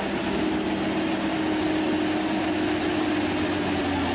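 Road vehicles' engines running steadily as they pass on a wet road, over an even hiss of tyres on the wet surface; the engine note sinks slightly about three and a half seconds in.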